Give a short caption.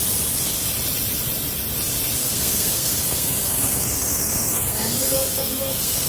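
Sandpaper held by hand against a wooden rolling pin spinning on a lathe.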